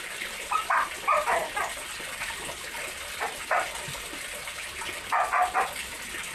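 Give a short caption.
Small dogs giving short, high barks and yips in scattered bursts, some in quick pairs, over a steady hiss and brief splashes of water.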